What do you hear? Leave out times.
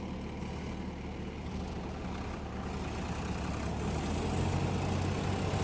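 Two tractor diesel engines working under heavy load as the tractors pull against each other.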